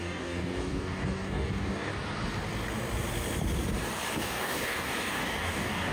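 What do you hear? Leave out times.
Wind buffeting the microphone over a street's low rumble.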